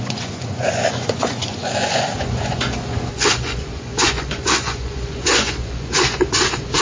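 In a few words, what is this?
slime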